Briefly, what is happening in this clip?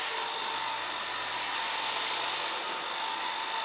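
Hand-held hair dryer running while blow-drying hair: a rush of air with a steady whine.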